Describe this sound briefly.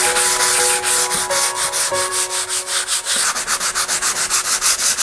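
Sanding sponge rubbed by hand in quick back-and-forth strokes over a decorative plaster wall relief, sanding the raised stencilled plaster.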